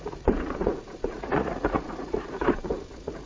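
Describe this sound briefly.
Horse-drawn covered wagon moving at a walk.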